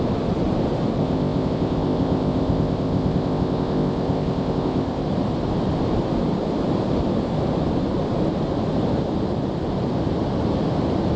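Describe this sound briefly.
River water rushing over rocks and through riffles, a steady, loud rush of noise with no breaks.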